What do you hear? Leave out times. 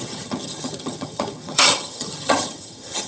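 Log lifter on a Logosol F2+ chainsaw mill being cranked by hand to lower it, giving scattered metallic clicks and knocks with a few short squeaks.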